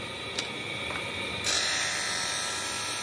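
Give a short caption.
Vertical spindle grinder with stacked abrasive wheels running steadily while a truck brake lining is pressed against it, grinding its friction material to shape.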